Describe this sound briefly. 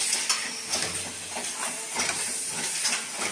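A row of JBZ-500E hydraulic paper plate machines running in production: dense rapid clicking and metallic clatter over a steady hiss.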